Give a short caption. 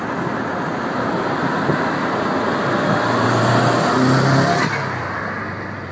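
Subaru Impreza GC8's flat-four exhaust heard from a car driving alongside, over steady road and wind noise.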